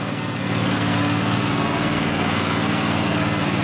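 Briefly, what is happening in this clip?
MTD Gold riding lawn tractor's engine running steadily as the tractor is driven up loading ramps onto a trailer, its note shifting slightly a few times.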